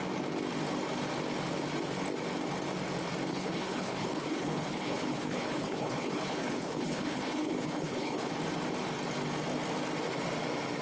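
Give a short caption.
A 1953 Mercury Mark 7 two-stroke outboard motor running steadily.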